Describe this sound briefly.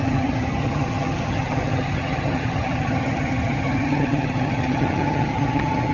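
Heavy construction machine's engine running steadily with a low, even drone.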